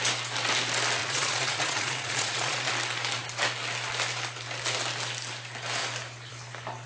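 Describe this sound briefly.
Rustling and crinkling of packaging and a garment being handled.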